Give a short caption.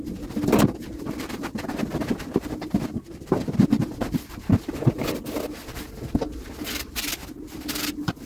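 Plastic bottles knocked and set down on a metal mesh trolley shelf while it is wiped with a cloth: scattered clunks and clicks.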